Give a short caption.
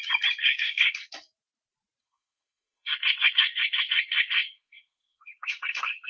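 Juvenile ospreys calling.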